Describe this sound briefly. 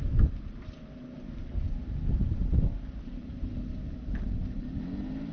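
Small cab-over mini truck's engine running as it drives past.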